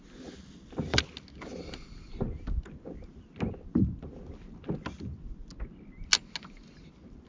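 Scattered, irregular light knocks and clicks of fishing tackle being handled aboard a kayak.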